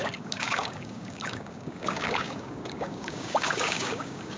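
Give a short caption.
Irregular splashing of water, a hooked zander struggling at the surface as it is reeled in on a bent rod.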